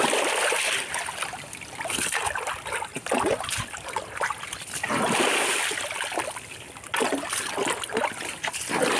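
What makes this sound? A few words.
water splashing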